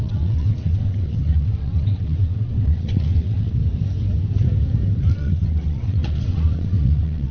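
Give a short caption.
Outdoor festival crowd ambience: scattered voices of people nearby over a steady low rumble, with a few faint clicks.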